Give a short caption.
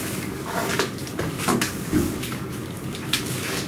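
Cardboard laptop packaging being opened and handled: box flaps and the inner cardboard tray scraping, rustling and knocking, with the laptop drawn out of its foam sleeve.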